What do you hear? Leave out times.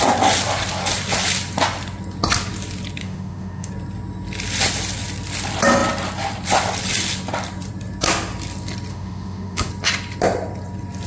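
Large kitchen knife cutting raw pork on a plastic cutting board, with scattered sharp knocks of the blade on the board and pieces of meat dropped into a metal bowl.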